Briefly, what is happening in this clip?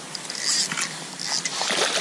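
A hooked pike thrashing at the water's surface.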